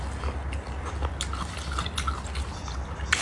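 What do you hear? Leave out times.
Close-miked eating sounds of beef bone marrow: soft marrow scooped out of a cut bone with a small spoon and sucked from the bone's end, with wet chewing and scattered small clicks over a steady low hum.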